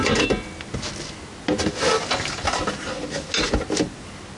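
Knocks, clunks and scrapes of a metal-cased bench power supply being handled, turned around and set down on a workbench. The sharpest knocks come near the start and about three and a half seconds in.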